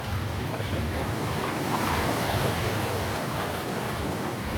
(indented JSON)
{
  "title": "六塊厝漁港, New Taipei City, Taiwan - Waves lapping the pier",
  "date": "2016-04-16 07:35:00",
  "description": "the waves, Small fishing pier, Waves lapping the pier\nZoom H2n MS+XY",
  "latitude": "25.24",
  "longitude": "121.45",
  "altitude": "3",
  "timezone": "Asia/Taipei"
}